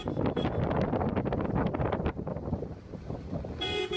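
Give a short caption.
A vehicle horn honks.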